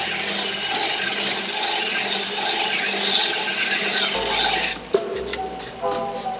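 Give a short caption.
Vertical cylinder boring machine running with a steady rasping hiss as its cutter works the bore of a motorcycle cylinder block.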